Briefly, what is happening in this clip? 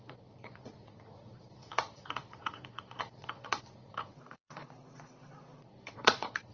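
Small hard plastic clicks and taps as nipple-and-collar tops are set and screwed onto plastic Avent baby bottles.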